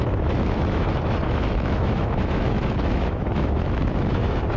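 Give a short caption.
Snowmobile riding along a trail at speed: a steady rush of wind buffeting the microphone, with the sled's running noise beneath it.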